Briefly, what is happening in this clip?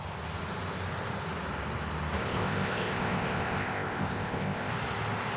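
Road traffic on a busy street: car and bus engines running under steady tyre noise that swells and fades several times as vehicles pass.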